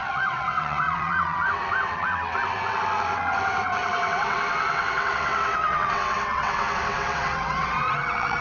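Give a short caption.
Several fire truck sirens sounding at once and overlapping, slow rising-and-falling wails mixed with fast yelps, as the trucks drive past in a procession.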